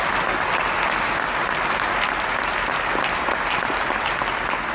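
Crowd applauding, with one person's claps close by standing out at about three a second.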